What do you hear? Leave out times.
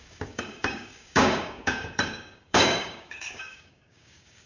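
A tool striking the sheet metal of a car door from inside, tapping out a dent: about fifteen irregular metallic knocks, each with a short ring.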